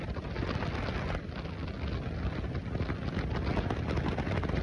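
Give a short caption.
1981 Yamaha Virago XV750 V-twin running steadily.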